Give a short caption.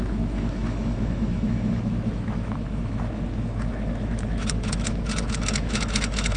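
Lifted Jeep Wrangler JL and Ford F-150 pickup driving slowly along a dirt road, engines running steadily with tyres crunching on gravel.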